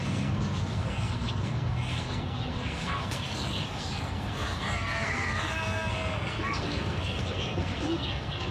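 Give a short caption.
Barnyard fowl calling: scattered chirps and clucks.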